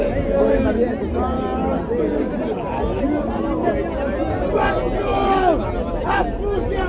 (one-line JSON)
{"title": "Ottignies-Louvain-la-Neuve, Belgique - 24 Hours bikes feast", "date": "2018-10-24 21:45:00", "description": "(en) Each year in Louvain-La-Neuve city happens a festival called the 24-hours-bikes. It’s a cycling race and a parade of folk floats. But above all, this is what is called in Belgian patois a “guindaille”. Quite simply, it's a student’s celebration and really, it’s a gigantic feast. In fact, it’s the biggest drinking establishment after the beer feast in Munich. Forty thousand students meet in aim to feast on the streets of this pedestrian city. It's a gigantic orgy encompassing drunkenness, lust and debauchery. People are pissing from the balconies and at every street corner. There’s abundance of excess. During a walk in these streets gone crazy, this is the sound of the event. It’s more or less an abnormal soundscape.\n(fr) Chaque année a lieu à Louvain-La-Neuve une festivité nommée les 24 heures vélo. Il s’agit d’une course cycliste et un défilé de chars folkloriques. Mais surtout, c’est ce qu’on appelle en patois belge une guindaille. Tout simplement, c’est une festivité étudiante.", "latitude": "50.67", "longitude": "4.61", "altitude": "115", "timezone": "Europe/Brussels"}